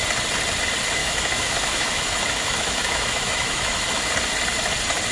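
A 36-volt brushless DC motor running on about 12 volts spins a small Tesla turbine through an O-ring belt, the turbine working as an air pump: a steady whir with a thin, steady high whine.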